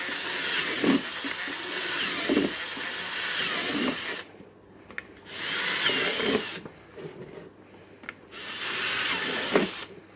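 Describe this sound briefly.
Ryobi cordless drill running as its bit bores one hole after another through the bottom of a thin plastic container.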